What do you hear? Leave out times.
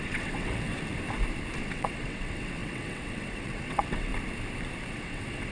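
Paddle strokes from a raft on flat river water.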